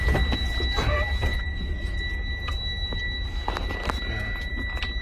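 Semi-truck diesel engine idling just after being started, a steady low rumble with a fast pulse. A steady high-pitched tone runs over it.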